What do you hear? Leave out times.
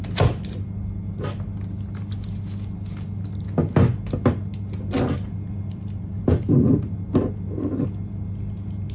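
Steady low hum with scattered light clicks and knocks, in small clusters.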